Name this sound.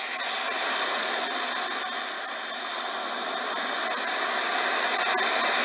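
noise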